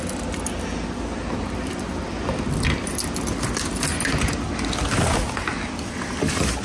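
Keys jangling, then a run of sharp metallic clicks and rattles from about two and a half seconds in as a front door's brass deadbolt and knob lock are unlocked.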